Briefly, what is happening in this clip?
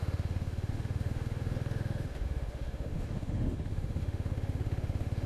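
Royal Enfield motorcycle engine running steadily on the move, its exhaust beat dense and even.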